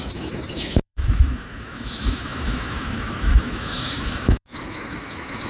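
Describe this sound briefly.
Forest ambience.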